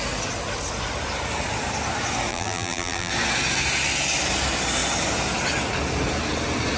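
Road traffic: vehicles passing over a steady low engine rumble, swelling as they go by about halfway through and again near the end.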